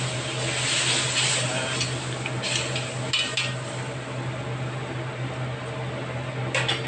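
A metal spoon stirring soy sauce in a metal wok, scraping against the pan, with a few sharp clinks about two and a half seconds in and again near the end. A steady low hum runs underneath.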